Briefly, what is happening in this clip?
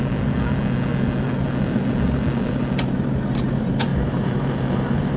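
TIG welding arc from a Miller Econotig welder, a steady buzzing hum with hiss, broken by a few sharp clicks.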